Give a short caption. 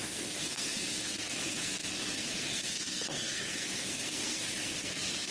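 Ribeye steaks sizzling steadily as they sear in a hot oiled frying pan on high heat, over the low hum of the downdraft hob's extractor fan drawing the cooking fumes down. A few light clicks stand out along the way.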